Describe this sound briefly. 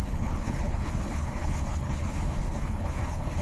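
Steady low engine and tyre rumble inside a moving vehicle on a paved road.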